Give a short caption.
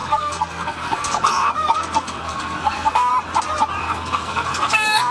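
Many caged laying hens clucking and calling at once in a dense, constant chatter, with louder squawks standing out now and then. A low steady hum runs underneath.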